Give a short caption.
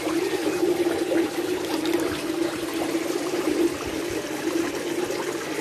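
Pond water trickling steadily, with light lapping and splashing around a hand held in the water.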